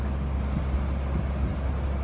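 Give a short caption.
Steady low background hum with a faint even hiss, unbroken and unchanging.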